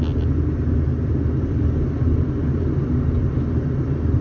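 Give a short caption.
Car engine and tyre noise heard from inside a moving car: a steady low rumble.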